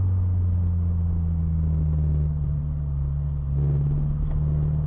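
A car's cabin drone from engine and road, picked up by the dash cam inside the car: a steady, loud low hum while the car slows.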